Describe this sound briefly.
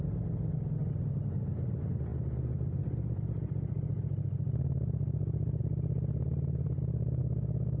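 Parallel-twin motorcycle engine running under way, recorded raw without wind noise. The engine note holds fairly steady with a few small rises and falls in pitch.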